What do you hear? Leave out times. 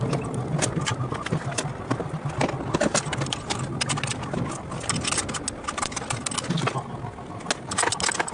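Sped-up workshop sound of spanner work on an MGB engine: rapid, irregular metallic clinks and knocks of tools and engine parts.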